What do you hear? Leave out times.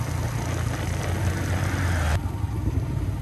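Motorcycle engine running steadily while riding, with wind and road noise, heard from the rider's seat.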